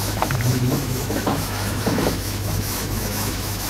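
Handheld duster rubbing across a whiteboard to wipe off marker writing: faint, in several short strokes.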